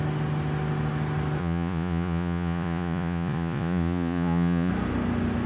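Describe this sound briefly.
Diesel engine and Allison automatic gearbox of an Alexander Dennis Enviro200 bus heard from on board, the engine note rising and falling through the gears.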